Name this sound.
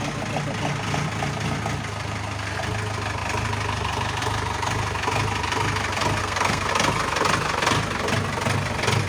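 jeep engine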